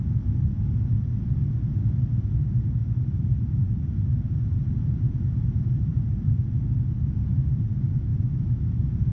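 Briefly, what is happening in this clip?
Cabin noise inside a Boeing 787-9 in its climb after takeoff: a steady low rumble of the Rolls-Royce Trent 1000 engines and airflow, heard from a window seat beside the wing.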